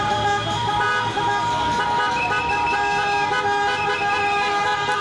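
Several car horns honking at once, long held tones overlapping one another, over the noise of a crowd.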